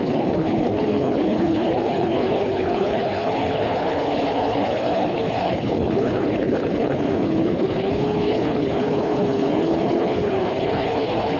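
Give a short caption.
Sprint car engine heard onboard at racing speed, its pitch climbing on the straights and dropping as the throttle is lifted for the turns, over and over as it laps a dirt oval.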